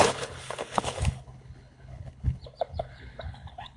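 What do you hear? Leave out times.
Ruffed grouse giving soft clucks.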